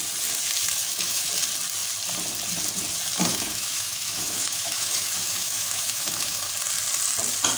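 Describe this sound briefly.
Cut okra and sliced onions sizzling in hot oil in a wok as they are stirred, with a few sharp knocks against the pan.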